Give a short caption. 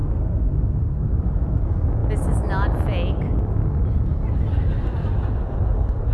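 Steady, deep rumble of a SpaceX reusable test rocket's engine firing as it lifts off and climbs, played over the hall's loudspeakers.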